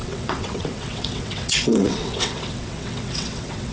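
Close-up eating sounds of a person chewing seafood-boil crab meat, with small wet clicks and crackles as the meat is picked from the shell and one louder lip smack just before halfway.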